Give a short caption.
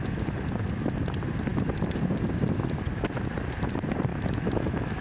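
Wind buffeting the microphone of a camera carried on a moving road bicycle, a steady low rumble, with many small scattered clicks and rattles over it.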